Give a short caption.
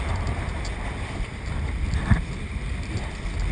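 Wind buffeting the microphone over the rush and splash of water along a wooden boat's hull as it speeds through choppy sea under kite pull.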